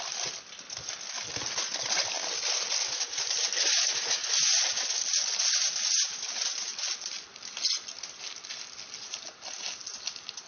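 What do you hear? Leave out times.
Aluminium foil crinkling and crackling as it is folded and crimped by hand around a food parcel.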